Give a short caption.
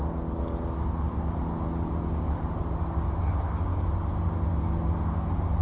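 Small brushless-motor racing quadcopter humming steadily at low speed while it sits on the ground, over a strong low rumble.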